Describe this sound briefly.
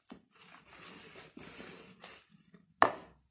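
Silicone hand whisk beating thick cake batter in a plastic bowl: two stretches of steady wet, squelching whisking.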